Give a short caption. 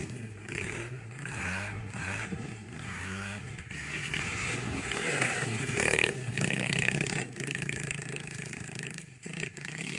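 Small dirt bike's engine revving up and falling back again and again as it is ridden at low speed, with sharp knocks and clatter among the revs.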